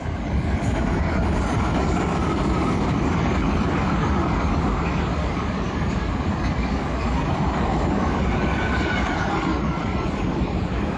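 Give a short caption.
Freight train of covered hopper wagons rolling past close by: a steady, loud rattle and rumble of wheels and wagons.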